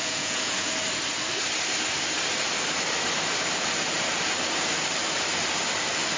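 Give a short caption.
CNC lathe turning an S45C (1045) carbon steel bar with a carbide turning insert.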